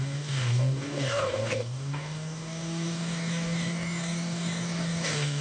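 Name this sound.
juicer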